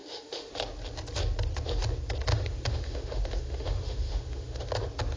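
Serrated knife blades sawing into pomegranate rinds: a quick, crackling run of clicks and scrapes from two cuts at once. From about half a second in, a steady low rumble sits underneath.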